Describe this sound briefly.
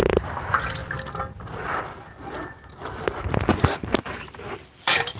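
Hands sloshing and splashing in water in an aluminium basin while chopped bamboo mushroom and greens are washed, with sharp clinks and knocks against the metal bowls.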